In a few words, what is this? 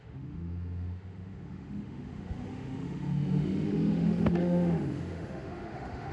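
vehicle engine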